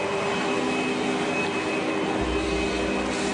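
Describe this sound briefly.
Sirena water-filtration canister vacuum cleaner running with its power nozzle on a hardwood floor: a steady motor drone with a high whine.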